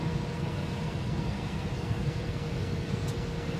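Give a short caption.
Steady cabin noise of an Airbus A320 airliner in flight: a deep, even rumble of engines and airflow with a faint steady hum on top.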